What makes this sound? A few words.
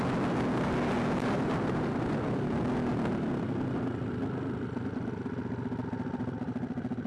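motorcycle engine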